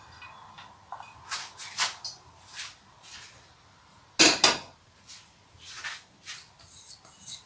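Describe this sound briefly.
A plate and crockery handled over a plastic tub.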